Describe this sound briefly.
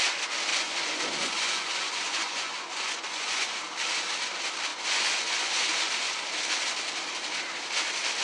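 Heavy storm rain pelting the windshield and roof, heard from inside a moving car, a steady dense hiss that swells and eases.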